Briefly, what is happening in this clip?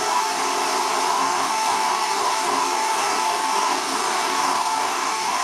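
A steady low hum with a couple of small knocks.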